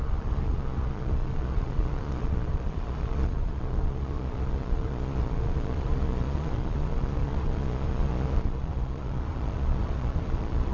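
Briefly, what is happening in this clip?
Car engine heard from inside an open-topped car at full throttle on a race track, its pitch slowly climbing, with heavy low wind rush.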